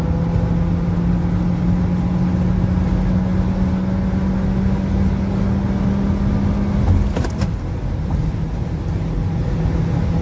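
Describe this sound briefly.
A 2020 Volkswagen Golf VIII's 1.5 TSI turbocharged four-cylinder petrol engine under full acceleration from a standstill, heard from inside the cabin. The engine note climbs through each gear.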